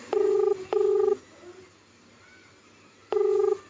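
Telephone ringback tone on a call that has not yet been answered: a low double ring, two short beeps in quick succession, heard twice about three seconds apart.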